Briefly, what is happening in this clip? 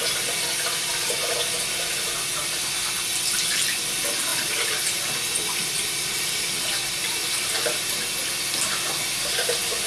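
Tap water running in a thin stream into a washbasin and down the drain, its sound changing as a cat paws at the stream.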